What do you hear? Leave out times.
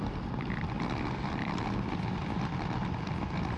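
Strong wind buffeting the microphone of a moving bicycle: a loud, steady rushing noise with no break.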